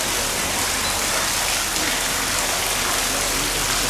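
Steady hiss of water, even and unbroken.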